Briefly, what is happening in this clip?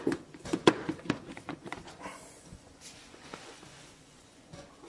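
Light plastic clicks, knocks and rattles from a Samsung dishwasher's black plastic base cover as it is handled and fitted back into place.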